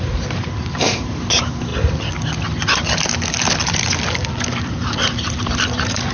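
French bulldog snuffling as it walks, with many light clicks of its claws on the concrete sidewalk, coming thick and fast from about halfway through.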